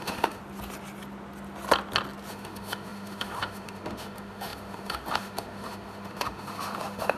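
Small cardboard box and its packing being handled and opened on a table: scattered rustles, scrapes and light taps, the loudest about two seconds in and again near the end. A faint steady hum runs underneath.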